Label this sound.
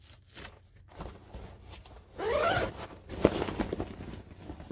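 zipper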